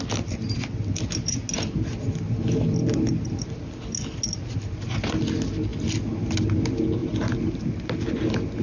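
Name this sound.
beads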